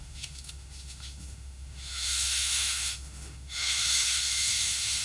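Breath blown hard through a rubber straw in two long puffs, each a soft hiss lasting more than a second; the first starts about two seconds in, the second follows after a short pause.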